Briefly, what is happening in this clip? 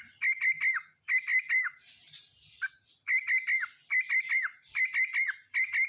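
Cockatiel whistling.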